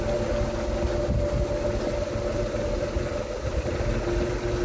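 Smart Forfour's small three-cylinder petrol engine idling steadily, a low rumble with a faint steady whine over it.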